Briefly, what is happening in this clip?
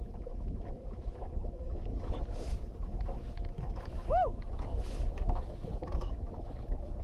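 Wind buffeting the microphone on a small fishing boat, over a steady motor hum.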